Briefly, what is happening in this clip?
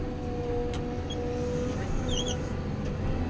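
Wheel loader's diesel engine and drivetrain running steadily under way, heard from inside the cab, with a steady whine over the low rumble.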